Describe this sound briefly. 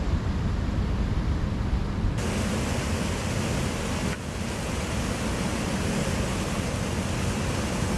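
Water pouring over the Sycamore Mills dam on Ridley Creek, running high after heavy rain: a loud, steady rush.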